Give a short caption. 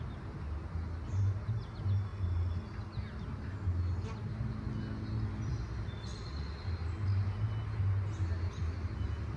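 Honeybees buzzing around an opened hive, over a low fluctuating rumble.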